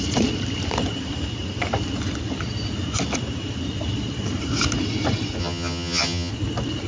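Spinning rod and reel handled during and after a cast: a few sharp clicks, the loudest about three seconds in and about six seconds in, over a steady low rumble.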